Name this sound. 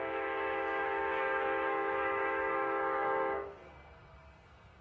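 train horn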